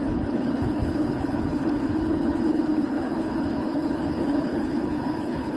Sound effects > Vehicles
13tram intown
A tram is passing by in the city center of Tampere. Recorded on a samsung phone.
city, traffic